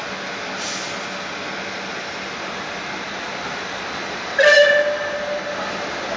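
Rebuilt Bulleid Merchant Navy class 4-6-2 steam locomotive 35028 Clan Line coming into the platform, with a brief hiss about half a second in. About four and a half seconds in it gives one short, loud whistle blast that trails off over the next second.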